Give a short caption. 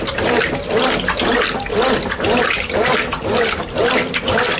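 Brastemp BWP11 top-loading washing machine agitating a load of clothes in water during a rinse.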